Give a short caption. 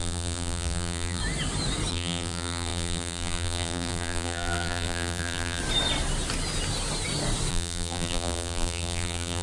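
Outdoor ambience of scattered bird calls: short chirps and a few whistles that glide in pitch, spread irregularly throughout. Underneath are a steady low rumble and a faint steady high tone.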